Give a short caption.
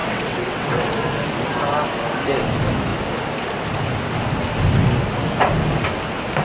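Steady classroom hiss with faint low murmuring.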